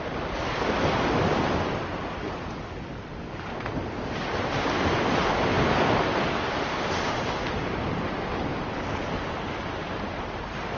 車城鄉福安路, Checheng Township - Close to the wave
Sound of the waves, Close to the wave
Zoom H2n MS+XY